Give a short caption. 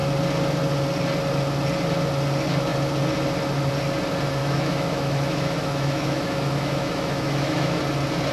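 CNC-converted RF-45-clone (ZX45) milling machine running a program, its stepper motors driving the table along the X and Y axes with a steady multi-tone hum.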